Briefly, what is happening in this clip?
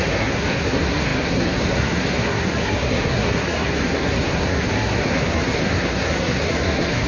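Steady rush of a swollen waterfall below a reservoir spillway, with the water running high and strong after two days of rain.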